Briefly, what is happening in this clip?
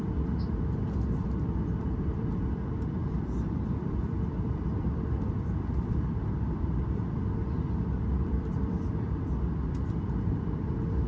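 Steady cabin noise of a Boeing 737 MAX 8 in flight: a loud, even low rumble of its CFM LEAP-1B engines and the airflow, heard from inside the cabin, with a faint steady hum that fades in and out.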